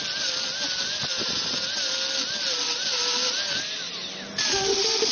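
Angle grinder with an abrasive disc grinding a steel axe head held in a vise: a steady motor whine over grinding hiss, its pitch wavering as the disc is pressed in. A little before the end the sound changes abruptly to a steadier whine with a few sharp clicks.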